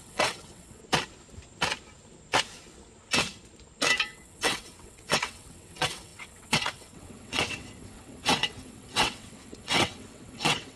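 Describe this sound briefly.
Steady, repeated strikes of a hand tool, such as chopping or hammering.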